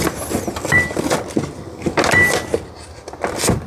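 Metal-on-metal clicks and clinks of a piston puller being worked against a Corvette disc-brake caliper while hooking it under a caliper piston, with two short ringing metallic clinks, the louder a little past two seconds in.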